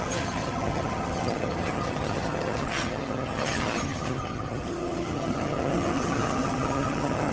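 EMD GP38-2 diesel locomotive's non-turbocharged 16-cylinder 645 engine running steadily as the locomotive rolls slowly past, with a few sharp clicks from the moving train.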